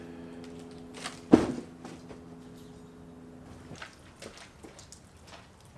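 A single sharp knock about one and a half seconds in, then a few light clicks, over a steady hum that stops about four seconds in.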